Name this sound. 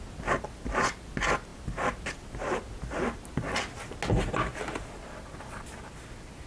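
gift card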